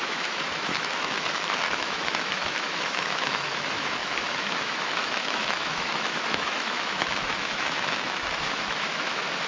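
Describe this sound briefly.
Steady rain falling on a camping flysheet stretched over a tent: a dense, even patter of drops on the fabric.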